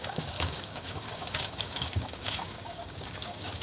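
A herd of guinea pigs feeding on fresh grass leaves: faint rustling and many small chewing clicks, with scattered soft chirps.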